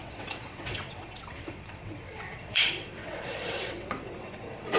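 A metal spoon clinking and scraping in a ceramic bowl of rice and chopped chillies while eating, with a few small clicks and one sharp clink about halfway through.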